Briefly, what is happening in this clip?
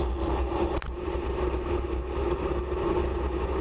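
Wind rushing over a handlebar-mounted action camera's microphone as a bicycle descends a paved road at speed: a heavy, steady rumble with a constant hum from the rolling tyres on asphalt.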